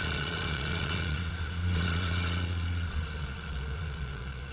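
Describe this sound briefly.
International Harvester 1455 tractor's diesel engine running while driving, heard from on top of the bonnet just behind the exhaust stack.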